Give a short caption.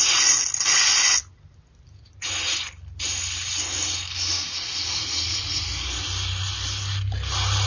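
Aerosol carb cleaner hissing through an extension straw into the jets and passages of a Briggs & Stratton carburetor.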